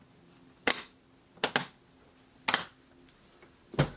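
The press-and-pull latches of a Pelican 1606 hard case being snapped shut one after another: a sharp snap about a second in, two in quick succession shortly after, another near three seconds, and a last one at the end.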